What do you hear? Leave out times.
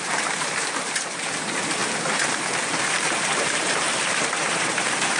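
Severe hail mixed with heavy rain pelting down on a lawn and a stone patio: a dense, steady hiss of rain with countless sharp ticks of hailstones striking. The stones are penny- to quarter-sized, with a few near golf-ball size.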